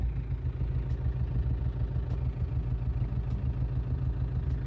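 Truck engine running steadily at low revs under light throttle while the clutch is eased out to start the truck reversing.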